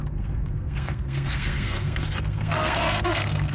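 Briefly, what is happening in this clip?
Crunchy fried chicken slider being bitten and chewed, with irregular crackling crunches and the rustle of its wrapper, over a steady low rumble.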